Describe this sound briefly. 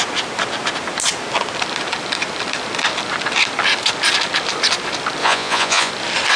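Hobby knife blade slicing through a 3mm Depron foam sheet in short strokes, an irregular dry scratchy crackle, while cutting 45-degree bevels.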